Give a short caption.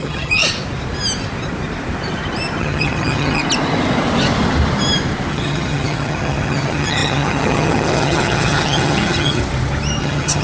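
A flock of galahs and corellas calling.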